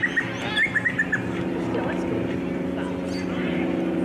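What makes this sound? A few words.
bird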